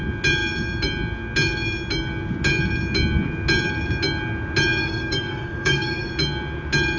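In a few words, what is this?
level crossing bell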